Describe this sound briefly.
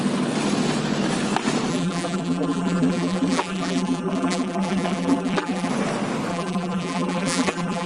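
A concrete mixer's engine running steadily.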